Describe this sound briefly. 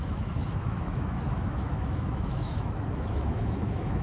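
Axial SCX24 micro rock crawler on its stock brushed motor creeping slowly over dirt and rocks. A steady low whir and hiss runs throughout, with a few short scratchy scrapes of the tyres on the ground.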